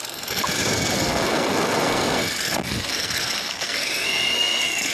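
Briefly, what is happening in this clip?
Electric demolition breakers with chisel points hammering sideways into a concrete wall.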